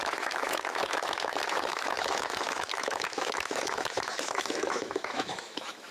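Audience applauding, a dense patter of many overlapping claps that thins out and dies away near the end.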